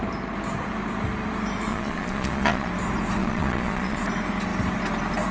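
Diesel engine of a CAT backhoe loader running steadily under load as the backhoe bucket digs into soil, with a single short knock about two and a half seconds in.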